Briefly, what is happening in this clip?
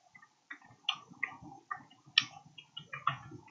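Computer keyboard typing: faint, irregular key clicks in quick runs with a few brief pauses.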